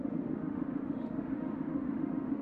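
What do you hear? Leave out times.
A pair of Class 20 diesel locomotives, each with an English Electric eight-cylinder engine, run steadily under load as they haul a train up a climb.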